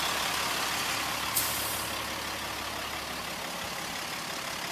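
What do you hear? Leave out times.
Caterpillar diesel engine of a Peterbilt 385 truck idling steadily.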